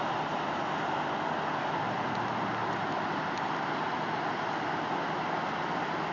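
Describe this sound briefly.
Steady low engine hum from the self-unloading bulk carrier Sam Laud under a broad, rushing hiss of water along its hull.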